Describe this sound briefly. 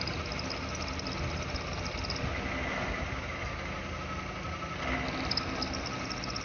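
Workshop machine running steadily under power.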